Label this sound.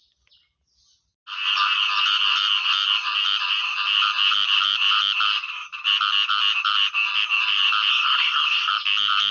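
frog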